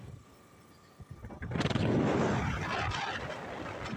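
Road noise heard from on board a moving vehicle. About two seconds in, a loud rushing noise swells up suddenly, then slowly eases off.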